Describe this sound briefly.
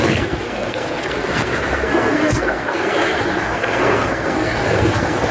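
Floodwater sloshing and swirling as someone moves through it, with wind on the microphone.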